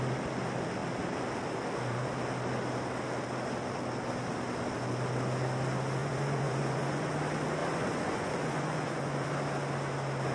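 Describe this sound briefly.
Formula Silverstone single-seater's 1.6-litre Ford Duratec four-cylinder engine under way, heard onboard through loud wind rush on the microphone.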